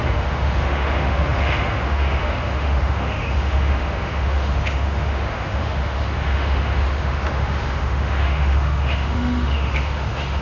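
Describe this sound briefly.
Outdoor ambience.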